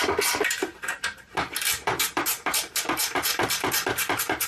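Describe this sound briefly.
Rapid, even metallic clicking of hand tools working the pressure switch loose from an air compressor, in long runs with short breaks.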